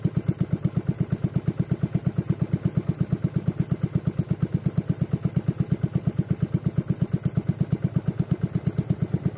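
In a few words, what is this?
boat engine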